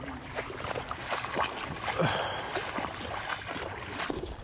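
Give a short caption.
Wind and water lapping around a small fishing boat, with many small knocks and clicks scattered through it.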